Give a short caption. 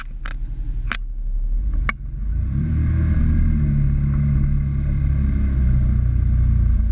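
Can-Am Maverick X3 Turbo engine running low and steady at trail pace.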